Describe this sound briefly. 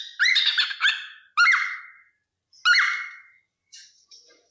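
Cockatiel singing and chattering.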